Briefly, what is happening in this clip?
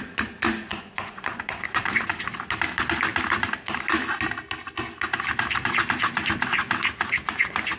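Silicone spatula stirring egg yolk and mashed banana in a small glass bowl: rapid scraping and clicking against the glass.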